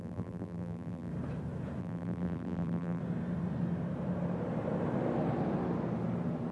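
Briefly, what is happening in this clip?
Granite Rock Co. No. 10 diesel locomotive and its passenger cars rolling slowly past at close range.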